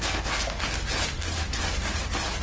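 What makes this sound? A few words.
shaving brush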